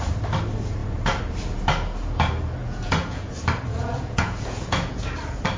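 A ball tapped repeatedly up off the face of a wooden cricket bat: sharp knocks about twice a second, some louder than others.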